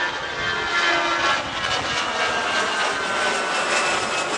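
Turbofan engines of an Airbus A320-family airliner passing low overhead: a loud rushing noise with several whining tones that slowly fall in pitch. The sound cuts off suddenly near the end.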